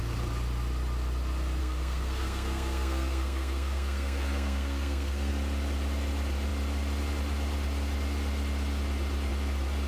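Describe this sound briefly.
Kawasaki Ninja ZX-6R 636's inline four-cylinder engine idling steadily on its standard exhaust while still cold. The idle note shifts slightly a couple of times.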